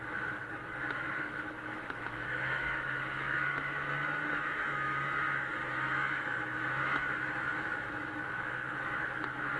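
Arctic Cat Bearcat 340 snowmobile's Suzuki-built two-stroke engine running steadily under way, heard from on board, its pitch shifting slightly now and then with the throttle.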